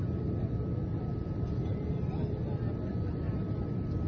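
Steady cabin noise inside a Boeing 787-9 airliner in flight: engine and airflow noise heard from a window seat, heavy and low, with a thin steady whine above it.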